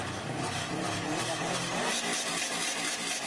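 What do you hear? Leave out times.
A modified car's exhaust running with a steady low note.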